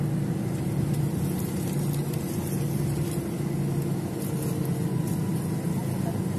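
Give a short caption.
Steady low engine and road rumble heard from inside a moving bus.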